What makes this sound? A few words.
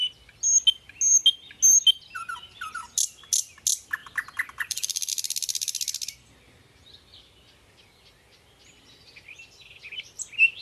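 bird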